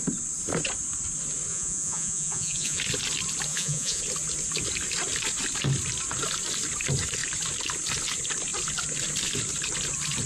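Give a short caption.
Water from a garden hose trickling and splashing into plastic poultry waterers, with knocks and clicks of the plastic containers being handled.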